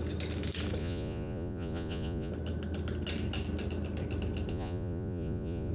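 Small plastic vitamin bottle handled close to the microphone: a sharp click about a second in, then a run of light, quick clicks and rattles for about three seconds as the bottle is worked open, fading out near the end.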